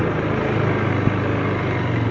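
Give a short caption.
ATV engine running under way on a dirt trail, its pitch rising and falling.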